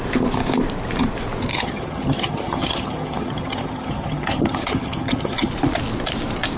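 A Belgian Malinois dog gnawing a raw beef rib: irregular clicks and crunches of teeth on the bone.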